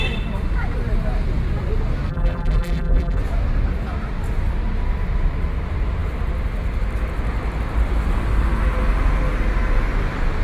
Walking the streets in the small community, Homes and shops on the street, Pedestrians, Traffic Sound, Binaural recording, Zoom H6+ Soundman OKM II ( SoundMap20131126- 31)
Huangpu, Shanghai, China, 26 November 2013